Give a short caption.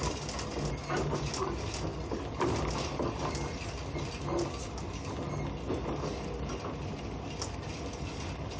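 Commuter diesel railcar heard from inside the cabin.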